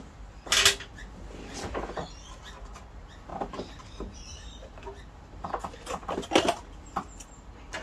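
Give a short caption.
Irregular clicks and knocks of kitchen items being handled, about a dozen sharp ones scattered through with quieter handling in between.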